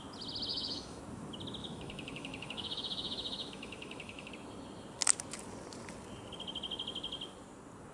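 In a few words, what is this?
insect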